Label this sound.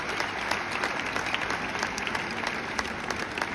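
audience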